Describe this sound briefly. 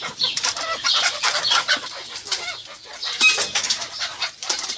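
Alectoris partridges (kekliks) calling in runs of short, rapid clucking notes, the chuckling calls of a male courting a female.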